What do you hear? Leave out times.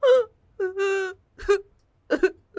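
A woman crying in a string of short, high-pitched sobbing wails with gasping breaths between them.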